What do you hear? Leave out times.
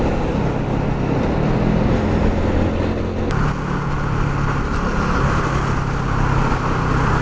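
Small motorcycle engine running at road speed under a steady rush of wind noise, the engine note rising and falling with the throttle.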